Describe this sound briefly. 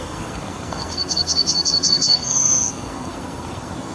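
Songbirds singing in two high, quick phrases.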